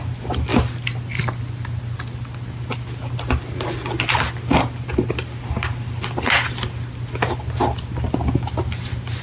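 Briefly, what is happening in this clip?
Pembroke Welsh corgi biting and tearing at the wrapping paper on a gift box: irregular rips, crinkles and crunches of paper and cardboard with short pauses between bouts.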